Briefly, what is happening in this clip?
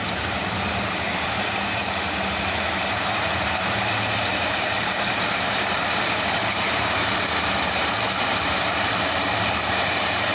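Diesel locomotives of an approaching freight train, a steady low engine drone that grows slowly louder as they draw near.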